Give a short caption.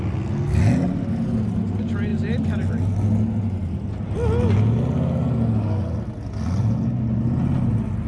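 Race car engines running in pit lane, their low note rising and falling with the throttle as the cars pull away.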